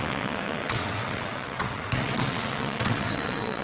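Basketball bouncing on an indoor court floor: a few separate thumps at uneven intervals.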